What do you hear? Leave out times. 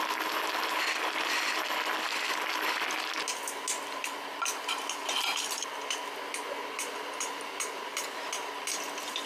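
Tteokbokki sauce simmering and sizzling in a shallow pan.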